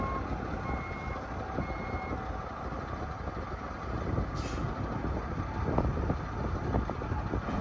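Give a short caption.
Truck crane's diesel engine running as the crane is driven in reverse.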